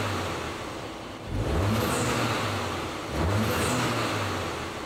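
Audi car engine revved three times, about two seconds apart, each rev climbing quickly in pitch and then dying away.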